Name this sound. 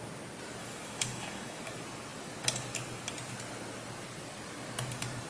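lock pick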